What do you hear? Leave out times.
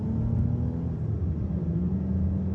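Car engine heard from inside the cabin while driving, its note rising in several steps as the car picks up speed, with steady stretches between.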